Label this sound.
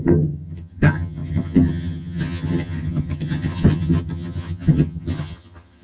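drill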